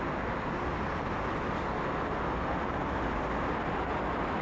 Żołnierska, Olsztyn, Poland - Obserwatorium - Południe
Recorded during audio art workshops "Ucho Miasto" ("Ear City"):